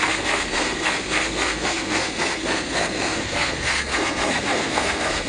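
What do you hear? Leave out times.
High-velocity dog dryer (blaster) running steadily, a loud rush of blown air with a faint steady motor whine and a rapid fluttering pulse in the airflow.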